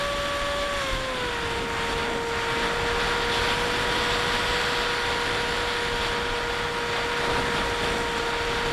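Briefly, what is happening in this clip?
Bixler 1 RC plane's electric motor and pusher propeller whining steadily, heard from the onboard camera with air rushing past.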